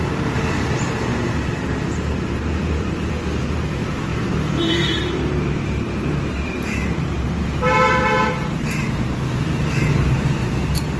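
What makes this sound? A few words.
traffic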